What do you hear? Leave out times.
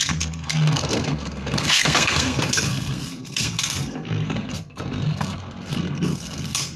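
Two Beyblade spinning tops are launched into a plastic stadium bowl and spin against each other: a steady low whirr with many quick clicks and knocks as they collide.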